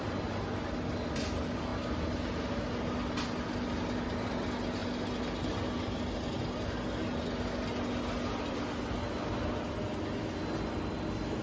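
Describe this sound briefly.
Injection moulding machines running on a factory floor: a steady mechanical hum with a few sharp clacks, about four over the stretch.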